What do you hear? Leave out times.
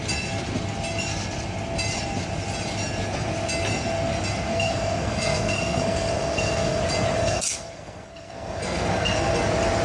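Southern Pacific passenger coaches rolling slowly past, the wheels clicking at regular intervals over the rail joints above a steady rumble.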